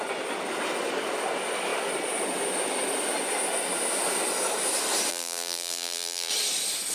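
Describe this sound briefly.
Steam locomotive with a train of three-axle coaches passing close by, the wheels clattering over the rail joints.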